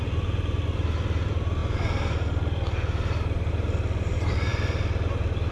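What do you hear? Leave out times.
Motorcycle engine idling steadily with a fast, even pulse.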